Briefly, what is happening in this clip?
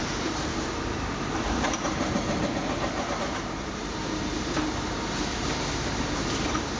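Tracked demolition excavators, one a JCB JS240, running their diesel engines steadily, with repeated knocks and clatter of broken concrete and steel.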